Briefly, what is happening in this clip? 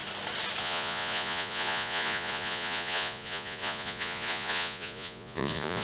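Aluminium kitchen foil crinkling and crackling in a dense run of small clicks as a sheet is pulled from its roll and cut with scissors.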